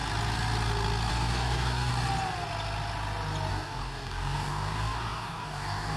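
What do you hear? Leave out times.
Kubota farm tractor's diesel engine working under load while pushing and grading dirt, the engine note rising and falling as the load changes.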